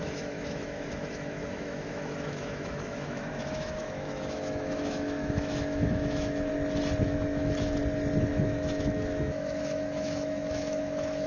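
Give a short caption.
Kärcher K5 Compact pressure washer running steadily, with a steady motor-and-pump hum under the hiss of water jetting from a rotating surface-cleaner attachment onto wet paving.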